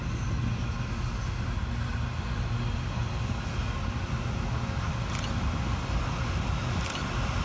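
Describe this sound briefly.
Coal train's hopper wagons and mid-train Aurizon locomotive rolling past at close range with a steady low rumble.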